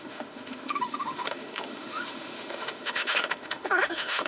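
Small scratching sounds, then a quick run of loud clicks and clatters about two and a half seconds in, as a white plastic hinge bracket is handled and screwed onto a particleboard cabinet door with a cordless drill-driver.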